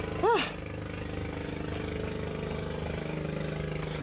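A steady engine hum holding one pitch.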